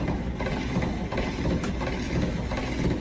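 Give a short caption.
Hand-cranked pasta machine being turned steadily, its gears and cutting rollers grinding as a sheet of egg pasta dough feeds through the noodle cutter, with a few sharper clicks.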